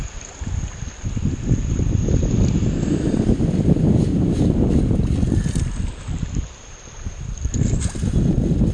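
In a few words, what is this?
sand scoop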